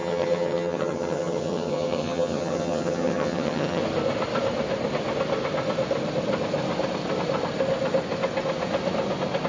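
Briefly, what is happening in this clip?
Shantui SD16L crawler bulldozer's diesel engine running under load while its steel tracks clatter as it travels and pushes earth.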